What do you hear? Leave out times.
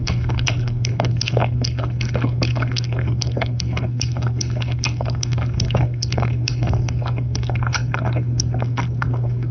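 A one-month-old puppy lapping milk from a bowl.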